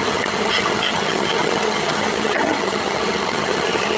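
A crowded colony of honeybees humming steadily over an open hive box. A few faint clicks sound through it, and one sharp click comes about two and a half seconds in.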